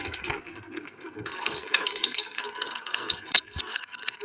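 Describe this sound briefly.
Many glass marbles rolling and clattering along wooden marble-run tracks: a continuous rolling rattle thick with small clicks as they knock against the wood and each other.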